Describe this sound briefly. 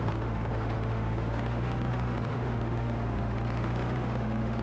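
Kart engine running continuously at speed, recorded onboard, over a steady rush of wind and road noise.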